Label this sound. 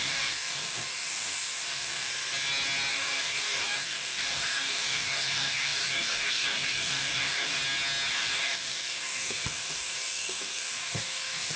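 angle grinder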